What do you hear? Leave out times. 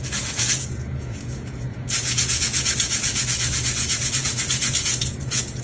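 A stiff-bristled plastic scrub brush scrubbing soapy plastic bath toys in quick, repeated rubbing strokes.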